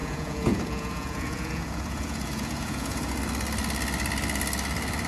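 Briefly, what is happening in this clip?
Caterpillar excavator's diesel engine running steadily as it digs and loads soil into a dump truck.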